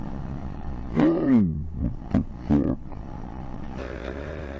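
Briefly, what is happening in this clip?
Honda CBR600RR's inline-four engine running at road speed under a steady rush of noise at the helmet microphone.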